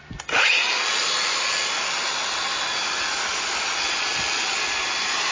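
Makita DGA504 18V brushless cordless angle grinder switched on with a click, its motor spinning up quickly about half a second in and then running steady at no load with a high whine.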